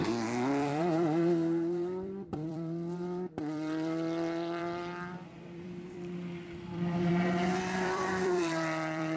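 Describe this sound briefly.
Peugeot 208 R5 rally car's turbocharged four-cylinder engine at high revs as the car passes at speed. The note falls steeply as it goes by.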